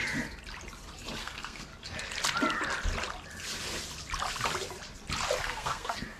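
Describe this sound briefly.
Water splashing and sloshing in an inflatable pool as a child swims and kicks, in irregular splashes throughout.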